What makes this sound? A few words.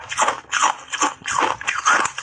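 ice chewing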